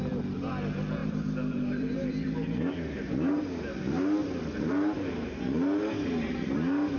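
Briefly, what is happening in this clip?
Racing motorcycle engine idling steadily.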